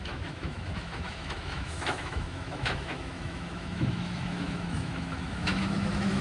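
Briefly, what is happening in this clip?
Volvo FE side-loader garbage truck's diesel engine running while its automated arm empties a wheelie bin, with several sharp clunks of the bin and arm.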